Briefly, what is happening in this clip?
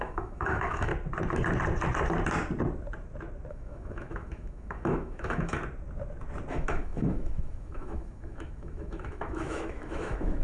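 Clicks, knocks and rattles of a metal toggle clamp on a plywood base being handled and set down on a wooden board.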